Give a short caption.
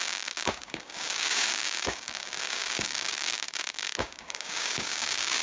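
Enigma Fireworks 'Elrond's Brightness' 16-shot 200g consumer cake firing in sequence.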